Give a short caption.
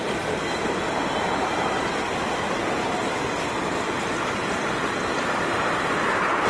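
Freight cars, covered hoppers and boxcars, rolling steadily past on the rails.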